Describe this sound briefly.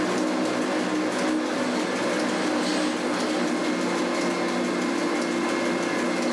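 Electric cogwheel train running steadily on its rack line, a constant machine hum and rumble of motors and gearing heard from inside the driver's cab, with several held tones and no change in speed.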